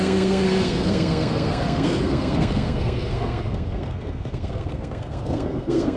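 Yamaha YZ85 single-cylinder two-stroke engine in a quad running under throttle at speed, then backing off as the quad slows, its note dropping and fading. Short revving blips about five and a half seconds in and again near the end.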